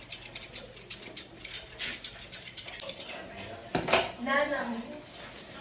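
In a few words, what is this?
scissors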